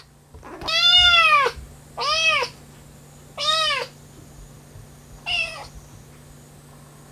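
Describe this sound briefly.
Kitten meowing over and over.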